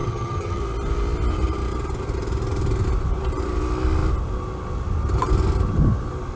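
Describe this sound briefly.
Yamaha DT125LC's liquid-cooled 125 cc two-stroke single engine running under way, its pitch rising and falling as the throttle is opened and closed, over a steady low rumble.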